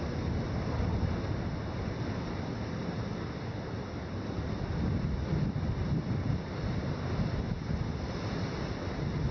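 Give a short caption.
Rough Caspian Sea waves surging and breaking in foam against shell-rock boulders, a continuous wash of surf, with wind buffeting the microphone.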